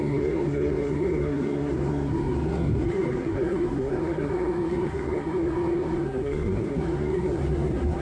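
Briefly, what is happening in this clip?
Motorised outrigger boat's engine running steadily at cruising speed, an even drone that holds the same pitch throughout, over the rush of water along the hull.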